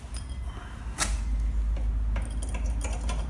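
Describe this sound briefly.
Metal hand tool clinking and clicking against the bolts of a motorcycle footpeg bracket as it is fitted and tightened: a few separate sharp clinks.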